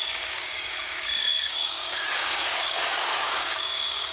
Shaver, Phillips Rotary, In hand and in use.